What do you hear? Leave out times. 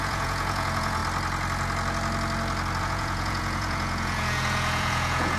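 Case 336 diesel engine of a 1977 Case 680E backhoe-loader running.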